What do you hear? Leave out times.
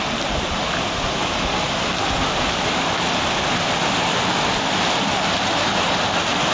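Small waterfall spilling down a rock face into a pool, a steady rush of falling water that grows louder as it is approached.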